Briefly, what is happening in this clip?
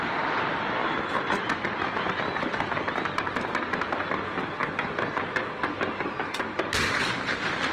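Fireworks bursting in rapid succession: a dense crackling with many sharp bangs.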